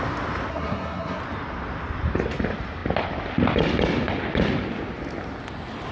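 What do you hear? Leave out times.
Fireworks going off: a few scattered bangs.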